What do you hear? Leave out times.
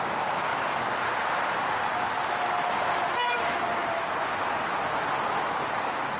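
Continuous highway traffic: a steady rush of tyres and engines.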